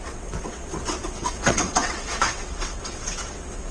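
A few short rustles and clicks of paper and small objects being handled at a desk, bunched together in the middle, over a low steady electrical hum.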